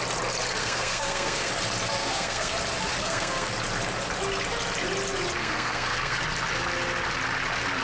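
Chicken pieces in a potato-starch-and-water batter deep-frying in a wide pot of hot oil: a steady, dense sizzling crackle.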